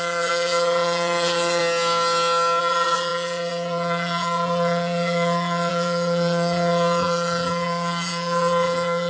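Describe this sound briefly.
ACA Allertor 125 rotating outdoor warning siren sounding its steady alert signal: a loud, unwavering chord of several tones. The level swells and fades gently as the horn turns.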